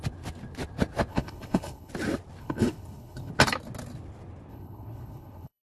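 Kitchen knife cutting lengthwise through a napa cabbage on a cutting board: a quick run of crisp crunches and snaps from the stalk. The loudest crunch comes a little past the middle, and the sound cuts off abruptly near the end.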